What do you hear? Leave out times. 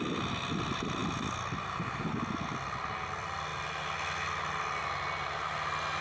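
Kubota M6040SU tractor's diesel engine running steadily under load as it pulls a disc plough through the ground.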